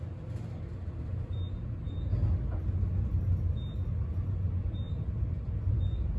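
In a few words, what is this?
elevator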